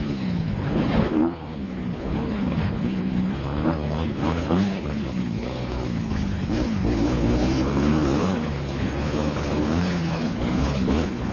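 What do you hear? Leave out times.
Honda CRF250R's four-stroke single-cylinder engine, heard from on the bike, revving up and down under hard riding as the throttle is opened and closed and gears are changed.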